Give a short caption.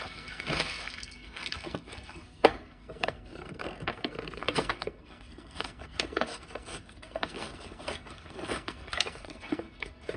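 Foil-lined paper lid of an instant-noodle cup being peeled back and foil sauce and seasoning sachets being handled, crinkling and crackling.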